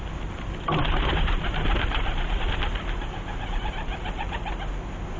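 Pigeon's wings flapping at a hanging seed feeder: a sudden burst of rapid wingbeats about half a second in, fading away over the next few seconds.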